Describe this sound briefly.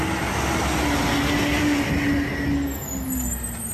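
Diesel engine of a Mack Granite garbage truck with a McNeilus rear loader, running steadily.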